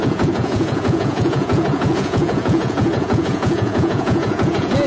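A small fishing boat's engine running steadily, with an even, fast beat.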